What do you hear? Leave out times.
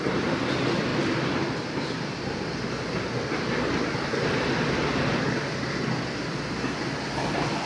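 Automatic chicken slaughtering line machinery running: a loud, steady mechanical din.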